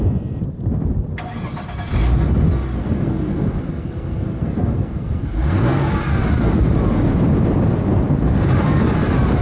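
A 1999 Mercedes CLK 320's 3.2-litre V6, heard at the exhaust, starts up about one and a half seconds in and settles to idle, then is revved twice, the pitch rising and falling each time.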